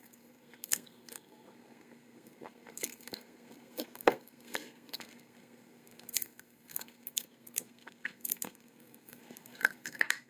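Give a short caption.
A person crunching and chewing pieces of edible clay close to the microphone.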